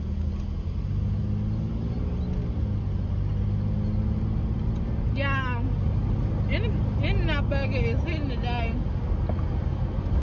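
Steady low hum of a car running, heard from inside the cabin. A high-pitched voice sounds briefly about five and a half seconds in and carries on for a few seconds.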